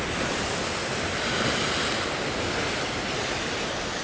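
Sea surf washing against the rocks below, a steady rush of water, with wind buffeting the microphone.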